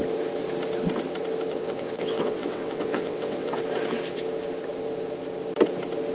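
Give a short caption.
Young bull elephants sparring, their tusks knocking together in sharp clacks.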